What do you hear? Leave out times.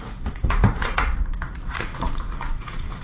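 Hockey card boxes and packs being opened by hand: wrappers and packaging tearing and crinkling in irregular bursts, with a few sharp knocks of cardboard being handled.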